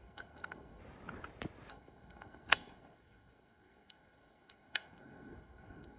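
Scattered small clicks from a cheap air gun being worked, with two sharper snaps about two and a half and four and a half seconds in, while no BBs are coming out of it.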